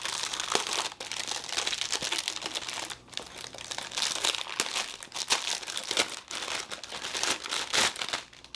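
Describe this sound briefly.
Clear plastic shrink wrap being peeled off and crumpled.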